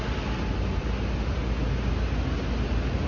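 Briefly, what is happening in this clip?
Steady, even background hiss of room noise with no distinct events.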